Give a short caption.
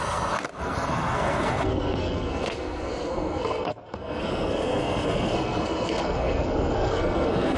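Skateboard wheels rolling on smooth concrete with a steady grinding rumble, broken several times by sharp wooden clacks of the tail popping and the board landing from ollies.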